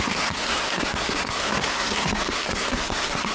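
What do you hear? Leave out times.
Steady rain falling through the forest, a continuous hiss thick with sharp ticks of drops striking close by.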